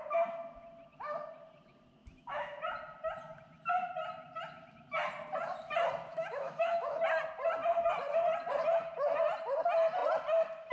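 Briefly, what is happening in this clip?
A pack of rabbit hounds baying on a running rabbit's trail, their voices overlapping in a rapid, steady run of yelps.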